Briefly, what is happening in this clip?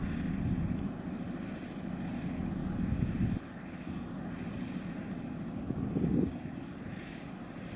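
Heavy diesel engines of road rollers and a motor grader running steadily, a continuous drone.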